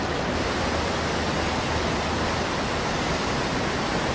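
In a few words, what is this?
water cascade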